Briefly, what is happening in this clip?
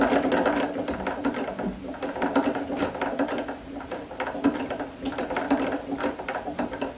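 Treadle-powered vintage sewing machine running: a rapid clatter from the mechanism over a steady hum.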